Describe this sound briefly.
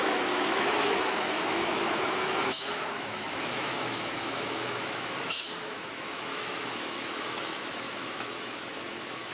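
A Hino 500 heavy truck's diesel engine running as the truck passes close by and pulls away, the sound fading steadily.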